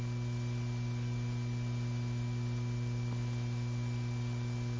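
Steady low electrical hum with a row of fainter, higher steady tones stacked above it: the mains hum on an old film's soundtrack.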